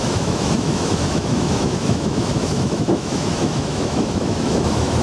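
Wind buffeting the microphone over the wash of the open sea, a steady rushing noise that is heaviest in the low end.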